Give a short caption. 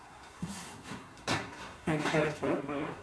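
Ford 800 tractor front axle being shifted by hand on a floor jack: a series of clunks and knocks from the steel axle, radius rod and a front wheel turning on its spindle.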